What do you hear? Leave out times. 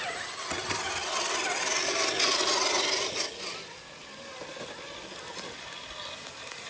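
Small electric motors and gearboxes of tiny RC crawler trucks whining as the trucks creep over roots and leaves, the pitch wandering up and down with the throttle.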